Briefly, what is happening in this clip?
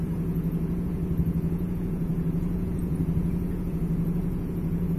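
A machine running steadily with an even low hum.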